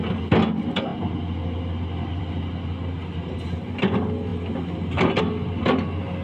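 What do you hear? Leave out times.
Diesel engine of a SANY SY220C-9 crawler excavator running steadily with a deep hum.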